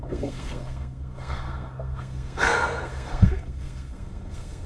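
A person's sharp breath out, about two and a half seconds in, followed by a soft thump. A faint low hum underneath stops about four seconds in.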